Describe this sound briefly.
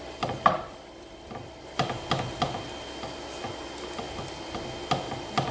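Wooden spatula scraping and knocking against a nonstick frying pan as sliced peppers, onion and cabbage are stir-fried over high heat, with a low sizzle underneath. The knocks come irregularly in small clusters.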